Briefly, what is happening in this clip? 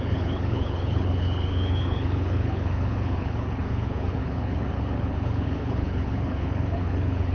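Steady low drone of an idling vehicle engine.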